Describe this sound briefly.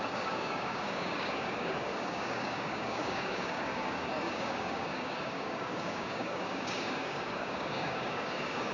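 Steady, even hubbub of a crowd of pedestrians and their voices echoing under a covered shopping arcade roof, with no single sound standing out.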